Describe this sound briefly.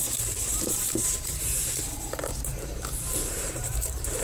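Unboxing a smartphone's retail box: a utility knife slitting the box's wrapping and the plastic being torn off.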